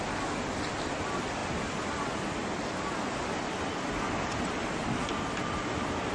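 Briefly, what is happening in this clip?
Tsunami floodwater rushing and churning through a fishing harbour, heard as a steady, even rush of water noise.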